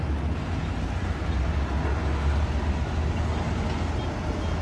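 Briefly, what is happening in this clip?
Heavy diesel earthmoving machinery, bulldozer and excavators, running steadily with a deep engine hum and mechanical noise.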